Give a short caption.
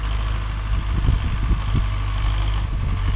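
Tractor engine running steadily as it pulls a plough through the field.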